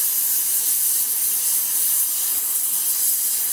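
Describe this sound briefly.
Gas brazing torch flame hissing steadily as it heats the edge of a steel cane-shredder hammer and melts TufCote brazing cord onto it.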